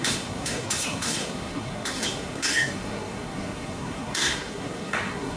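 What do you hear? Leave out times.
Metal spatulas scraping and tapping on the frozen steel plate of a rolled-ice-cream pan as the ice cream is spread thin.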